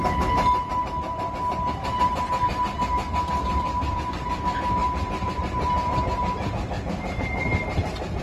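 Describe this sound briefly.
Two narrow-gauge steam locomotives, a green Peckett saddle tank and a blue Quarry Hunslet, working past coupled together.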